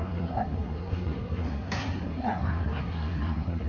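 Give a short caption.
A steady low hum under faint distant voices.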